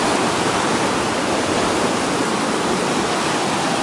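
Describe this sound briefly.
Fast mountain river rushing over rocks and through rapids in a steady, unbroken wash of water noise.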